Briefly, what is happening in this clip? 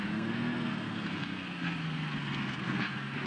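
2SI AMW 100 hp two-stroke aircraft engine and propeller running at power.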